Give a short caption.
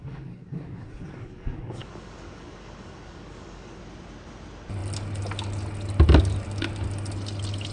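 Water from a laboratory sink tap running and splashing as hands are washed under it, over a low steady hum.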